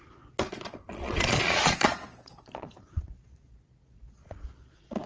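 A die-cast toy car dropped into a plastic tub of water holding other toy cars: a short splash about one and a half seconds in, with scattered clicks and clinks of the metal cars knocking against each other and the tub.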